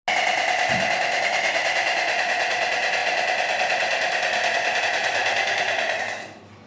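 White stork clattering its bill: a loud, fast, even rattle that sets in just after the start and stops about a second before the end, ringing in a small tiled room.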